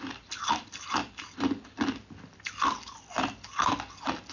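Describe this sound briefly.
A person biting and chewing hard, clear ice.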